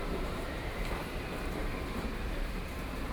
Minquan W. Rd., Taipei City - walking on the Road
walking on the Road, Traffic Sound, Environmental sounds
Binaural recordings
27 February 2014, 08:33